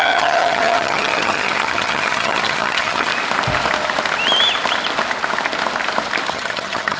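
Applause from a room full of people, fading gradually as it dies down.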